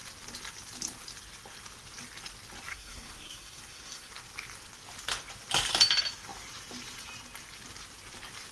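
Palak paneer gravy sizzling and bubbling in a non-stick pan on high flame while it is stirred with a spatula, a steady fine hiss. About five and a half seconds in, the spatula scrapes louder against the pan for a moment.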